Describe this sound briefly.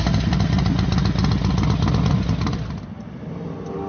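Motorcycle engine with a loud, deep, uneven rumble.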